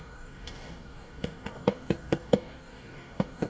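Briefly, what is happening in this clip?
Light plastic clicks and taps from a trading card being slid into a rigid plastic top loader and the holder handled: a quick run of about five.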